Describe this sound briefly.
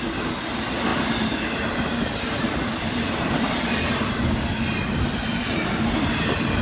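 Intermodal freight cars of a Florida East Coast train rolling past at speed. Their wheels make a steady rumble on the rails, with rapid clicking over the rail joints.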